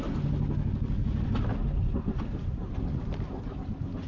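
Low, steady rumble of a sailboat's engine idling as it berths, with wind buffeting the microphone and a light knock about one and a half seconds in.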